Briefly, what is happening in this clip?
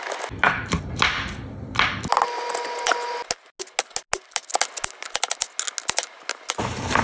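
Knife chopping pumpkin on a cutting board.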